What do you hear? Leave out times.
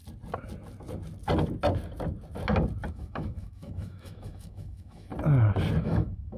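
Hand painting: a brush or roller rubbing and scraping in irregular strokes, with sharp knocks against the surface. A couple of short grunts come in between.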